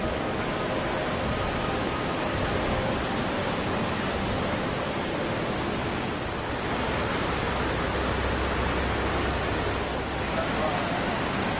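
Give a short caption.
Steady rushing roar of a river's white water in a rock gorge, with voices faintly under it.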